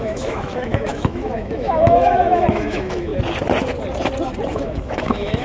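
Pickup basketball on an outdoor concrete court: a few sharp thuds of the ball, the loudest a little past halfway, under distant voices of players calling out.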